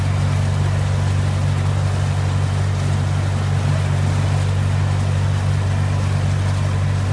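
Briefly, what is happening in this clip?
A boat's engine running steadily under way, a constant low drone that does not change.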